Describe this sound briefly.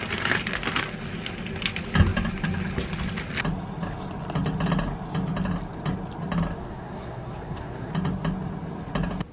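Water bubbling in a pot on a gas stove under a steady low hum.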